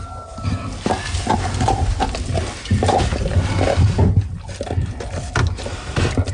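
German Shepherd growling low while gnawing a bone, with clicks and crunches from her teeth: food aggression, guarding the bone from the owner's hand on her head.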